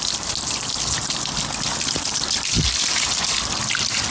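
Water from a hose with a spray nozzle being played over a horse's lower legs, a steady hiss of spray with water spattering onto the wet ground. There is a short soft thud near the middle.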